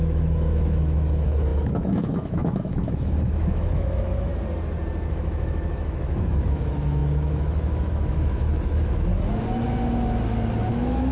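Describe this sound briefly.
Autocar/Heil front-loader garbage truck's diesel engine running under hydraulic load.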